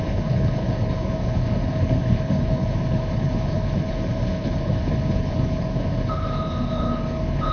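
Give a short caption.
Caterpillar D5 crawler dozer's diesel engine running under work, with a steady whine over the rumble.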